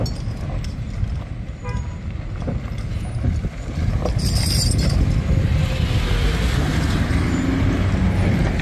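Road vehicle engine running, growing louder about halfway through, with a brief hiss near the middle.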